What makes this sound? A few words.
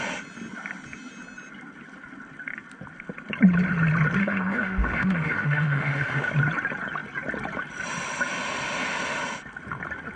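scuba regulator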